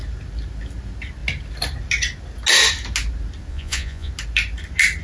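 Plastic plug connectors and wires of a ceiling fan's motor and light module being handled and pushed together: scattered light clicks and rustles, with a sharper click about two and a half seconds in and another about four and a half seconds in.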